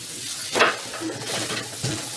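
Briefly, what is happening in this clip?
Dishes and utensils clattering in a stainless-steel kitchen sink.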